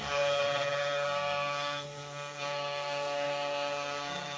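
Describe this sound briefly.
CNC router spindle running with a small end mill cutting a round pocket into a wooden offcut.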